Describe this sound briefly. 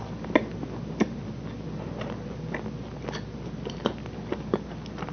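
Close-miked chewing of a soft, cream-filled Twinkie sponge cake: wet mouth sounds and bites with many irregular sharp clicks and smacks.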